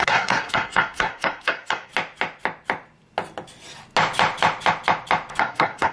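Kitchen knife chopping a peeled tomato on an end-grain wooden cutting board: quick, even knocks of the blade on the wood, about five a second, with a short pause near the middle.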